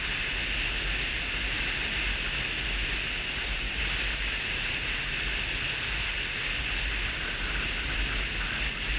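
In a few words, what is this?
scooter ride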